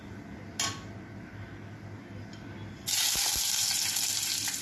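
Sliced cashews dropped into hot ghee in a steel kadhai, setting off a sudden sizzle about three seconds in that slowly eases off. Before that there is only one light click about a second in.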